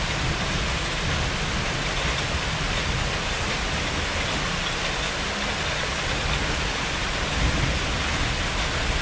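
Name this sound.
thunderstorm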